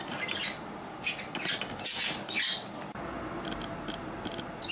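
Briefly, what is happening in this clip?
Budgerigars chirping and squawking in short, scattered calls.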